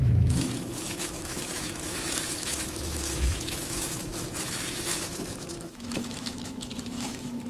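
Gloved hands mixing shredded cheese into chopped aged kimchi on a plate: faint crinkling and rustling of disposable plastic gloves and the food, dying away after about six seconds.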